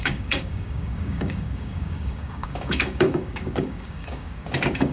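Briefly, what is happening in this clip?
Irregular light metallic clicks and taps as a screwdriver levers a split gear into line and the flywheel rotor assembly is worked onto the crankshaft, gear teeth and metal parts knocking against each other.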